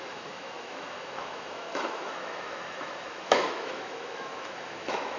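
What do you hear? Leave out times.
Tennis rally.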